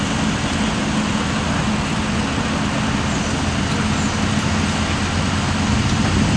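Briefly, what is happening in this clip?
Steady engine and road-traffic noise with a constant low hum from vehicles at the scene.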